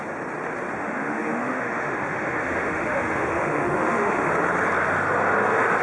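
Low engine hum under a broad wind-like hiss, growing louder over about six seconds and easing slightly near the end.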